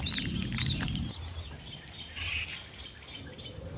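A small bird chirping, a few short arching high notes in the first second, over faint outdoor background noise.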